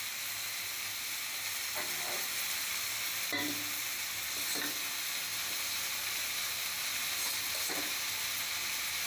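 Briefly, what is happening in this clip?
Young jackfruit and potato pieces sizzling in oil in a kadai, with a steady hiss.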